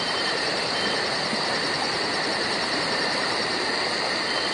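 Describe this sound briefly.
Crickets or other insects trilling steadily, with a fast, even pulsing high chirp over a constant hiss.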